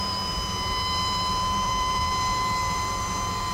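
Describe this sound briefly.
Dump truck's hydraulic hoist running, raising the dump bed: a steady whine over a low rumble.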